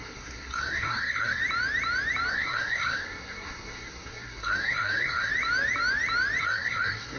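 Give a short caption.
Building security alarm sounding.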